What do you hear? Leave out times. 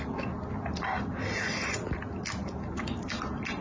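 A person slurping and chewing food from spicy broth.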